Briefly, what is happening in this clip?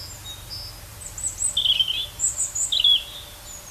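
Small birds chirping: a series of short, faint, high calls.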